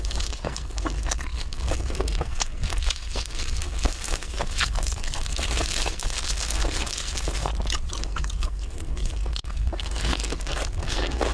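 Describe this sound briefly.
Close-miked eating of crispy-skinned roast duck: many short crunches and wet chewing sounds as it is bitten and chewed. Disposable plastic gloves crinkle as pancake wrappers are folded and handled, over a low steady hum.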